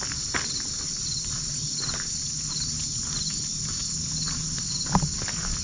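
Footsteps crunching on a gravel path, a few separate steps with the sharpest about five seconds in, over a steady high drone of insects with short chirps repeating every half second or so.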